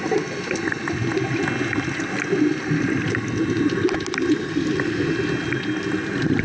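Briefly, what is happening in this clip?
Underwater sound of a scuba diver breathing through a regulator: a continuous bubbling gurgle.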